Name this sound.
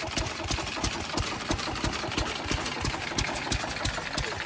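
stationary engine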